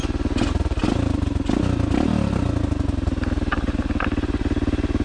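Enduro dirt bike engine running steadily, with a brief rev partway through. Knocks and clatter from the bike working over rough trail come between about a half and two and a half seconds in.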